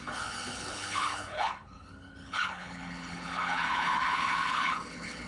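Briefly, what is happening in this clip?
Free-improvised trumpet playing over acoustic guitar, with low sustained notes beneath.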